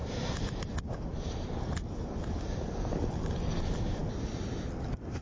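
Wind buffeting the camera's microphone as a steady low rumble, over the rush of shallow river water, with a few light clicks.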